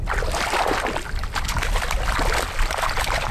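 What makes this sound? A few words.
fish splashing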